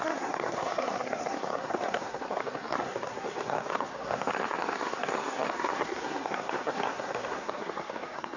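A car driving through city streets, heard from a roof-mounted camera: a steady rush of wind and tyre noise with a rough crackle of wind buffeting the microphone. A faint, thin high whine wavers above it and fades out near the end, as the noise eases off slightly.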